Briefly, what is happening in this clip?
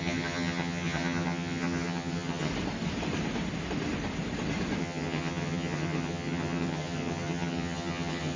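Long rake of loaded petroleum tank wagons rolling past close by, its wheels clattering over the rail joints in a steady rumble.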